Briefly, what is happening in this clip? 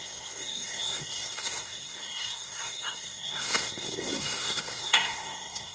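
Steady high chirring of insects.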